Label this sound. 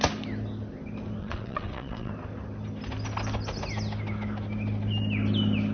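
compound bow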